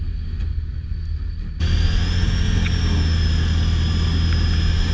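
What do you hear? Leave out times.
Can-Am Outlander ATV engine running hard under a heavy low rumble as the quad spins doughnuts on ice, its high whine climbing and dropping with the revs several times.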